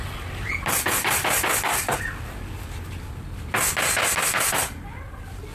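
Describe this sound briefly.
Hammer rapidly striking the handle of a wood chisel as it cuts into a block of wood.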